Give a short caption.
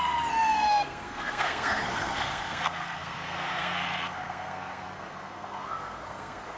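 Fire department emergency vehicle sirens.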